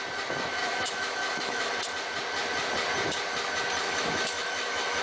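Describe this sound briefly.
A diesel-electric locomotive's engine running steadily.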